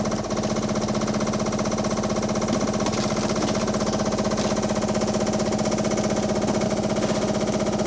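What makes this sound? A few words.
tractor engine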